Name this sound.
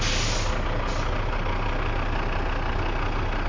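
truck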